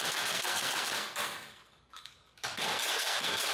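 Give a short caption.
Nerf Doomlands Double Dealer, a spring-powered pump-action blaster, being primed and fired over and over.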